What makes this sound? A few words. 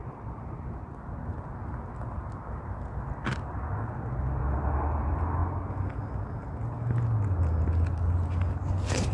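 outdoor ambience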